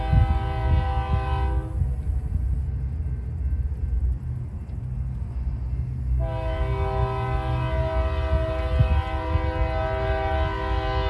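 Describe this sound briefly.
Union Pacific diesel freight locomotive's multi-chime air horn sounding a grade-crossing warning.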